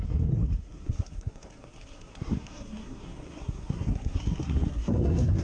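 Mountain bike riding over a bumpy dirt track: wind rumbling on the microphone, with the tyres rolling over the ground and frequent clicks and knocks as the bike rattles. The wind rumble swells near the start and again from about four and a half seconds in.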